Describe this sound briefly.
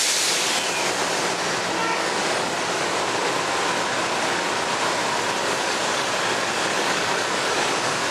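A Metro-North M2-family electric multiple-unit commuter train rolling past and pulling away, with steady rumbling wheel and running noise.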